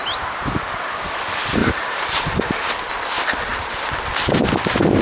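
Footsteps of a person walking on rough outdoor ground, irregular steps about one a second, with a louder cluster of sounds about four and a half seconds in.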